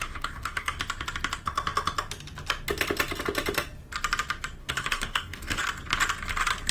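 Fast continuous typing on a DREVO Calibur V2 mechanical keyboard with Outemu Red linear switches: a dense run of key clacks with a few brief pauses. The lower keys give a little tinny sound.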